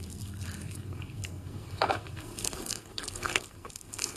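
Milk poured from a carton into a glass bowl of mashed potatoes, then a metal wire potato masher squelching through the wet potatoes in a run of short, quick strokes starting about two seconds in.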